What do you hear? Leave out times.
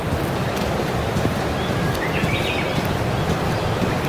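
Footsteps of a person walking at a steady pace, over a steady low rumble, with a few faint bird chirps.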